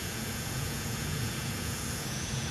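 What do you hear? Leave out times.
Steady hiss over a low hum from running workbench equipment, unchanging throughout.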